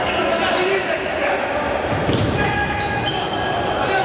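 Futsal match sound in a large hall with an echo: the ball being kicked and bouncing on the wooden floor, players' shouts, and a heavier thump a little past halfway.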